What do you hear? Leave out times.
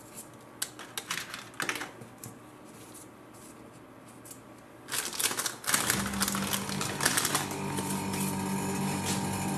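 Foil cookie packet crinkling and cookies tapped down onto a steel cold plate, in short scattered clicks and rustles.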